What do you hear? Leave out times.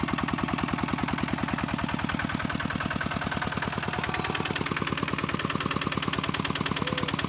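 Kubota walk-behind tractor's single-cylinder diesel engine running steadily with a fast, even chugging beat.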